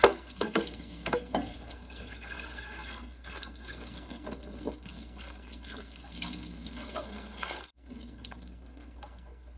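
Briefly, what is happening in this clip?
Kitchen faucet running into a stainless steel sink while a clear plastic fridge drawer is rinsed under the stream, water splashing steadily off the plastic.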